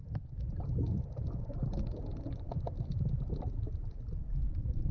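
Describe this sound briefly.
Muffled low rumbling and gurgling of sea water sloshing around a camera held just under the surface, with scattered crackles.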